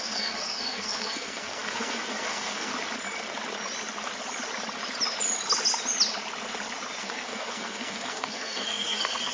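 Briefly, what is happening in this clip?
Small creek water rushing and splashing steadily down a short cascade over mossy rocks.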